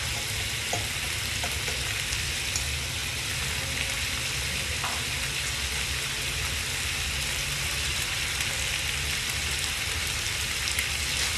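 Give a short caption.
Sliced pork belly and onions sizzling in a nonstick frying pan on a gas burner: a steady hiss with a few scattered pops of spitting fat.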